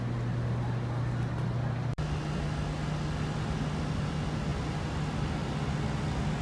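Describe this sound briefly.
Outdoor city noise carried by a steady low mechanical hum.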